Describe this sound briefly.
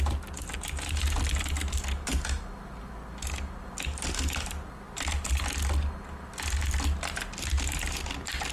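Computer keyboard typing: quick runs of keystrokes with short pauses between them.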